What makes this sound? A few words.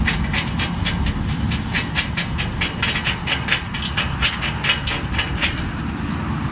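bolt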